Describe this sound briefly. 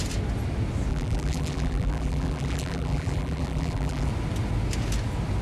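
Steady cabin noise inside an Airbus A320 airliner on approach, with the flaps extended: a loud, even, deep rumble of engines and airflow heard through the fuselage.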